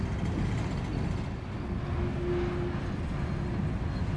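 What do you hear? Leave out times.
CN freight train of hopper cars rolling past, a steady heavy rumble of wheels on rail.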